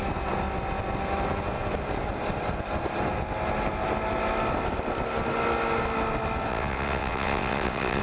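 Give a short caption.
Yamaha WR250R supermoto's single-cylinder four-stroke engine under way at track speed, heard from on board with heavy wind rush on the microphone.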